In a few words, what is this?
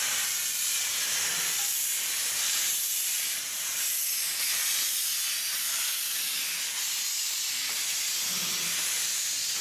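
steam locomotive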